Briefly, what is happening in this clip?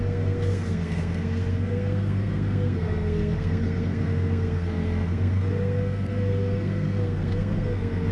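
New Holland backhoe's diesel engine and hydraulics running steadily, heard from inside the cab, as the boom and bucket are worked. A steady whine over the low engine drone sags slightly in pitch a few times as the load changes.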